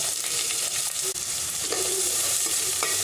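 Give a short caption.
Chopped ginger and garlic with green chillies and curry leaves frying in hot oil in a steel pot, a steady sizzle, with a ladle stirring them around.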